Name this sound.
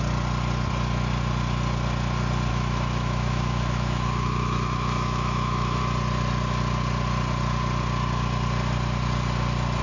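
generator engine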